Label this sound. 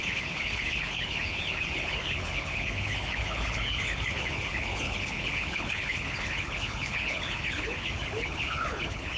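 chicks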